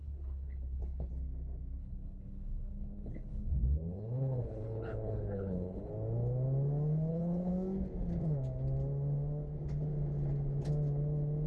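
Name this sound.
car engine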